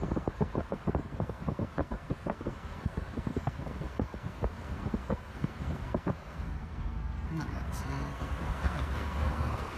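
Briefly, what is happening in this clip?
Street noise with many sharp clicks and knocks over a low rumble.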